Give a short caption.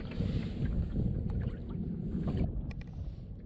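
Wind rumbling on the microphone over water sloshing as a redfish is let go from a small skiff.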